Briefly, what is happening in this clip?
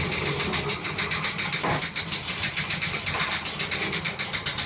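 Winch hauling a home-made bed-frame lift platform upward under a test load of about 400 pounds of batteries and logs.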